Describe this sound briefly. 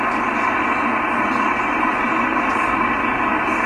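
Steady hiss of band noise and static from a Yaesu FT-1000MP HF transceiver receiving on the 11-metre band with no station transmitting, cut off top and bottom like a radio voice channel and carrying a few faint steady tones.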